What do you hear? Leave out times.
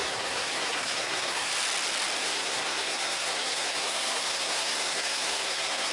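Wind rushing hard over a motorcycle-mounted camera at steady cruising speed, with the Suzuki SV650's V-twin engine running underneath.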